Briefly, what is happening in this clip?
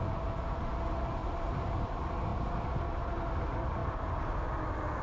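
QS273 hub motor of an 8000 W e-bike whining under way, its two-note whine slowly falling in pitch as the bike eases off, over heavy wind rumble on the microphone.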